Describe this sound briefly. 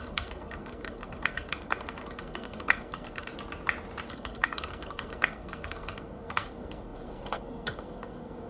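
Fast typing on stock Keychron mechanical keyboards, a dense run of keystroke clacks.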